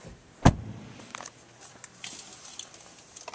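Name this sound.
truck engine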